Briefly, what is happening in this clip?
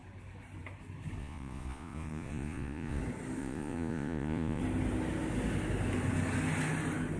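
Traffic driving through slush on a snowy road.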